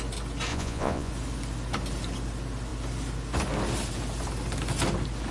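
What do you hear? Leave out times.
Scattered short clicks, knocks and rustles from a person shifting about in a gaming chair and moving around, over a steady low hum.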